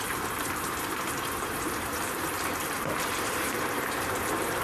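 Thick tomato and vegetable dressing simmering faintly in a frying pan while a wooden spatula stirs it; one sharp knock about three seconds in.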